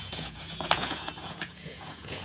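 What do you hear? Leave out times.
Scissors cutting through a large sheet of stiff paper, with the paper crackling and rustling as it is handled: a string of short snips and rustles.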